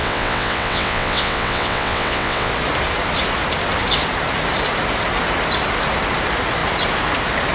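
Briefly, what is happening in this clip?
Steady rain falling.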